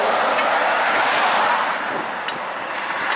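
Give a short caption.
Road traffic going past: the noise of vehicles swells and fades several times, with a few faint clicks.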